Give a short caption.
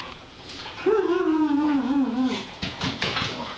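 Boxer dogs play-fighting.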